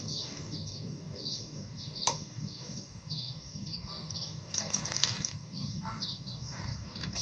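Small birds chirping again and again over a steady low hum, with a single click a little past two seconds in and a short noisy burst about five seconds in.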